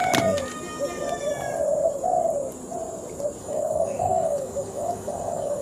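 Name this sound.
dove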